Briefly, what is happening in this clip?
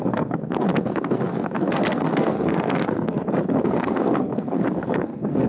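Steel-string acoustic guitar strummed in repeated strokes, with heavy wind buffeting on the microphone.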